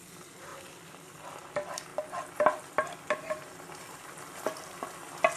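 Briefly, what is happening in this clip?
Thick white sauce being poured and scraped out of a pan into a hot kadhai of lightly fried vegetables, with a low sizzle and a series of short ringing clinks of utensil against pan.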